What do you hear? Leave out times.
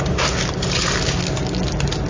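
Handling noises from food packaging: crinkling of aluminium foil as a knife cuts through a foil-wrapped sandwich.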